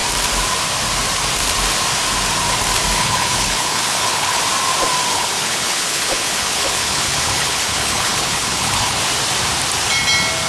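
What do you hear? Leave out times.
Waterfall, a steady, loud, even rush of falling water.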